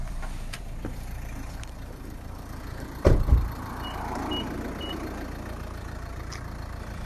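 A car door shutting with a heavy thump about three seconds in, followed by three short high beeps from the car about half a second apart, over a steady low rumble.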